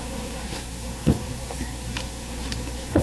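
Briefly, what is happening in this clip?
A small round clay cutter is pressed through a sheet of polymer clay onto a hard work surface, making a few short, soft clicks, three of them clearer than the rest.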